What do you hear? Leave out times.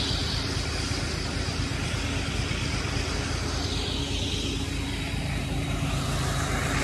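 Diesel-electric freight locomotive engine working hard under load on an upgrade, a steady low drone.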